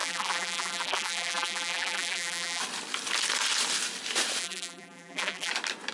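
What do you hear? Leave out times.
Plastic packaging crinkling and crackling in irregular bursts with short pauses, as bubble wrap and an anti-static bag are pulled open and off a circuit board.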